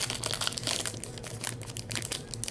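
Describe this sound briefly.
Foil Yu-Gi-Oh Cosmo Blazer booster pack wrapper being torn open and crinkled in the hands.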